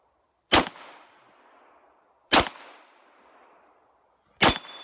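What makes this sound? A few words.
gunshot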